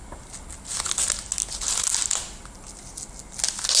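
Plastic bubble wrap around a phone crinkling as it is handled, in irregular bursts that are loudest about two seconds in and again just before the end.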